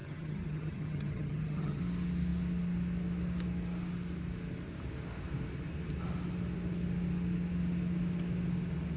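A steady low machine hum at one constant pitch over a low rumble, dipping briefly at the start.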